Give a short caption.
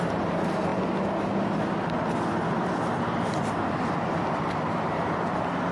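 Steady background noise, a low hum under a hiss, with a few faint ticks.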